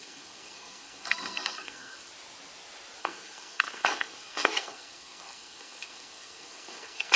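Stepper motors of a 3018 desktop CNC router whirring with a steady high whine for about half a second as the bed is jogged a 10 mm step. Then several short clicks and knocks, the sharpest near the end.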